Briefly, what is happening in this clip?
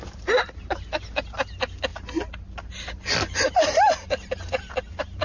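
A man laughing hard without words, wheezing and gasping.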